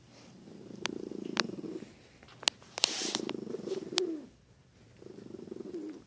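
Dog licking another dog's face: sharp wet licking smacks, with a low, rough rumble from the dogs in three stretches of a second or so.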